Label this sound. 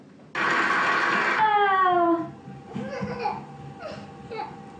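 child voice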